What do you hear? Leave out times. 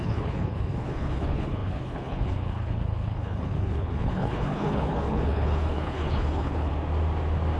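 Motor scooter riding through street traffic, its engine running with rising and falling pitch as it speeds up and slows.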